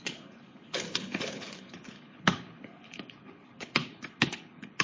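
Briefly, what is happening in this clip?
A basketball bouncing on a concrete driveway: irregular sharp knocks, at times several quick bounces in a row as it is dribbled, with a few louder strikes between.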